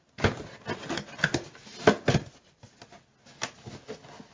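Hands handling a stiff black cardboard box and working at its lid: a string of irregular taps, knocks and scrapes of cardboard.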